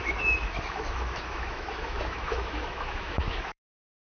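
Outdoor background noise with a steady low rumble, with a few faint high-pitched squeaks at the start. A single sharp click about three and a half seconds in, then the sound cuts off abruptly.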